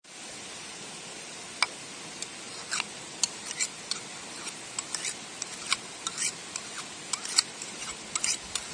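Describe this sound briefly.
A thin metal blade scraped in quick, sharp strokes against the edge of a small ceramic pot.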